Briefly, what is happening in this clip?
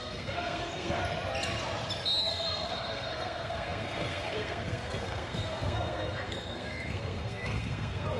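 Basketball bouncing on a hardwood gym floor, with indistinct voices of players and spectators echoing in a large hall. A few short high squeaks rise above the din.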